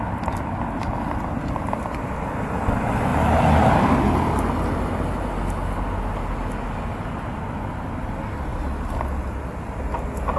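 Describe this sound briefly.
Town road traffic: cars driving past one after another, each swelling and fading, with a low engine rumble between them.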